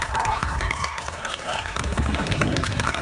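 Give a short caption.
Football supporters' crowd chatter, many voices overlapping, with scattered hand clapping.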